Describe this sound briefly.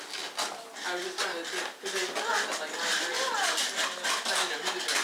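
Young children babbling, cooing and chattering over one another, with adults talking under them and scattered light clicks and knocks throughout.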